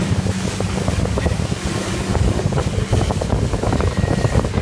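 Wind buffeting the microphone aboard a moving motorboat, with water splashing against the hull through the chop. A steady low engine hum fades out within the first second or two.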